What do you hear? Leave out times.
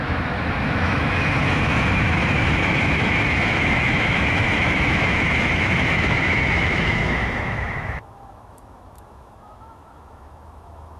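LNER Class 801 Azuma electric train passing.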